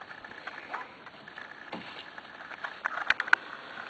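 Eight-week-old Pembroke Welsh corgi puppies at play: a quick cluster of sharp clicks and taps about three seconds in, over steady low background noise.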